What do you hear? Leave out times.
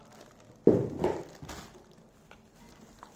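Plastic bubble-wrap packaging crinkling and rustling in several bursts as it is handled and pulled off a shaker bottle.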